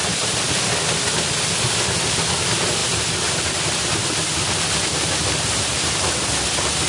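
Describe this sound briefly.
Waterfall pouring down a rock face, heard close up: a steady hiss of falling, splashing water.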